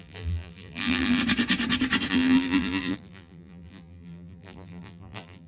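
Transfer tape being rubbed down over a vinyl decal on a plastic tumbler: a dense, scratchy rubbing that starts about a second in and lasts about two seconds, with lighter ticks and rustles of the plastic sheet around it.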